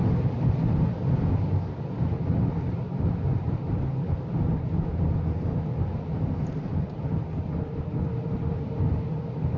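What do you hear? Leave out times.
Cabin sound of a VW Jetta's turbocharged 1.4 TSI four-cylinder engine at highway speed, with road and wind noise.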